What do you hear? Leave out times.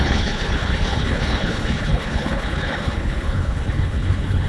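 Airliner flying low overhead on approach to land.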